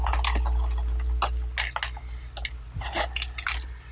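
Scattered light crackles and clicks from a pressed pu-erh tea cake and its paper wrapper being handled, over a low steady hum.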